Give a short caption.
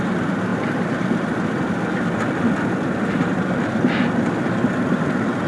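Steady driving noise heard from inside a car or truck on a gravel road: a low engine hum under tyre noise, with scattered small clicks and ticks.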